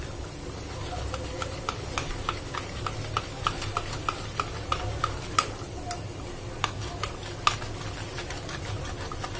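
Wire whisk beating a thick gram-flour and curd batter in a bowl, the wires clicking lightly against the bowl about three times a second, with the strokes thinning out in the last few seconds.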